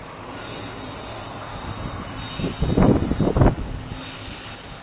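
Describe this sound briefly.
A distant regional turboprop airliner running its engines on the runway, a steady hum.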